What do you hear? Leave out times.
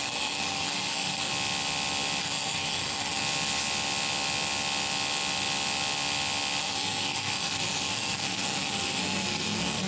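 Small electric pump running steadily, a whine of several steady tones over a hiss of spray, as the plants are sprayed.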